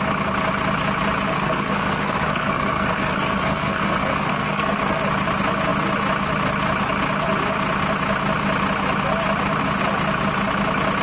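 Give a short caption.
Vehicle engine idling steadily: a constant low hum with a higher whine on top.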